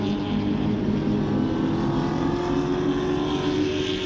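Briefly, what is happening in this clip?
Racing car engines running on the circuit, their pitch falling and rising as cars pass and change gear.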